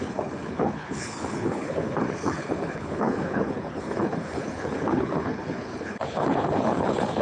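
Iron ore train running, heard from on top of a loaded ore wagon: a continuous rumble of wheels on rail, broken by irregular clanks and knocks from the wagons, getting louder about six seconds in.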